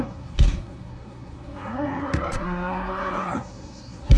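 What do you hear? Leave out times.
Cow mooing.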